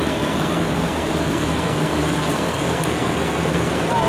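Asphalt paver's diesel engine running steadily, a constant low drone.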